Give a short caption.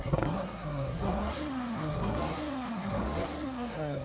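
Kawasaki Z650's parallel-twin engine, on its stock exhaust, idling with an even pulsing beat.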